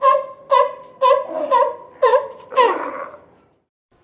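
A high-pitched voice laughing in six evenly spaced "ha"s, about two a second, the last one longer and falling in pitch.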